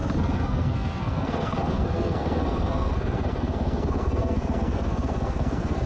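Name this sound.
motorcycle engine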